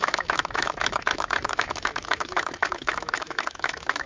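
A group of people applauding, many hands clapping at once in a dense, uneven patter.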